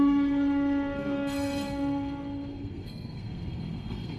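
Diesel locomotive horn sounding one long steady blast of about three seconds as the engine passes, then the passenger coaches rolling by with the wheels clattering.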